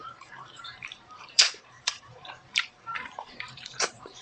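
Close-miked mouth sounds of a person eating grilled milkfish with his fingers: wet smacks and sharp clicks of lips, tongue and fingers, four loud ones spread through, over soft chewing.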